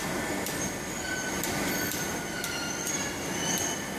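Steady workshop background noise with scattered light clicks, as clear polycarbonate lenses are handled on a wire rack at a metal bench. Short thin high squeaks come and go throughout.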